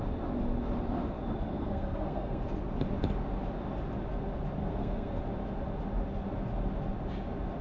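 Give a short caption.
Low-floor Flexity Freedom light-rail tram running along the track, heard from its cab: a steady low rumble with a motor hum.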